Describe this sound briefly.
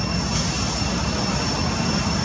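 Steady outdoor background noise.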